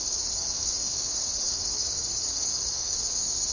Soundscapes > Nature
Cicadas Close 2
Field Recording of some close cicadas